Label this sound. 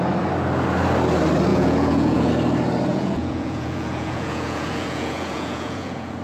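truck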